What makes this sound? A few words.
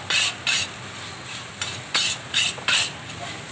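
wok stir-frying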